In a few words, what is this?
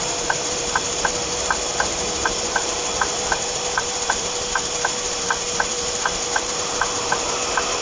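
turn signal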